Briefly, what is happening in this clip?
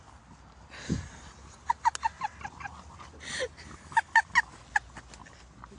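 A person laughing hard off camera in high, wheezing, honk-like bursts of quick "ha-ha" notes, broken by gasping breaths in between.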